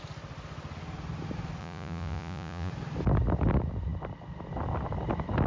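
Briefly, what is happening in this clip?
Wind buffeting the microphone over a low, steady vehicle rumble while moving.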